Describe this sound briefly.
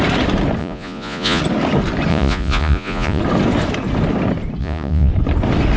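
Sailcloth rustling and crumpling, with repeated clicks and rattles of rigging hardware, as a sail is brought down along the mast by hand.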